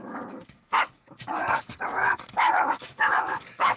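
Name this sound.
dog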